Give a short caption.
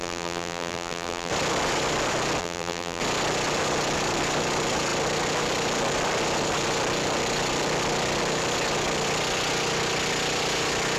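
Motor of a Philippine outrigger boat (bangka) running steadily under way, loud and unchanging, with a steady hum under a dense hiss.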